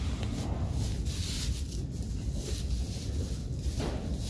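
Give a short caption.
A Friesian foal moving about on straw bedding: soft rustling and steps over a steady low rumble.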